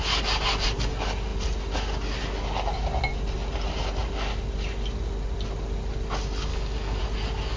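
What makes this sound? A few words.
paper towel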